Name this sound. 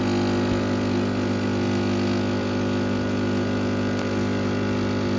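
espresso machine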